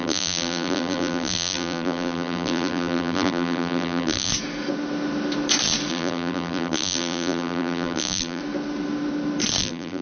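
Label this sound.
metal clinks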